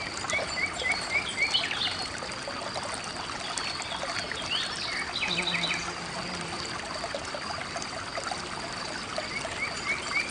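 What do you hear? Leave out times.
River water running over rocks in a steady rush.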